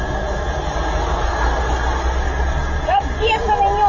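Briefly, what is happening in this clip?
Indistinct voices coming and going over a low, steady rumble, heard inside a stationary car.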